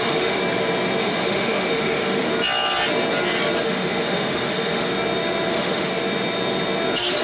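Table saw running steadily while a pine board is passed over the blade on an indexing jig to cut evenly spaced cable slots. The blade bites into the wood briefly about two and a half seconds in and again near the end, each cut louder and brighter than the steady running.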